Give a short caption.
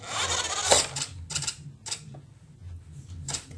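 Toy RC car on a tiled floor making short, irregular bursts of scuffing noise with clicks in between as it starts and stops.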